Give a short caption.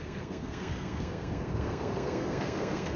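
Wind buffeting the microphone over the wash of harbour water, with a faint steady low hum underneath.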